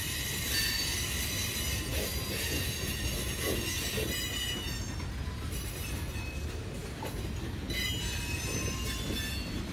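Freight train of boxcars rolling past: a steady low rumble of wheels on rail with high, shrill steel-wheel squeal over it, which eases about five seconds in and returns near eight seconds.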